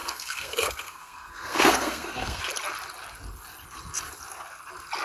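Bare feet wading and stirring in shallow muddy water, splashing irregularly, with the loudest splash about one and a half seconds in.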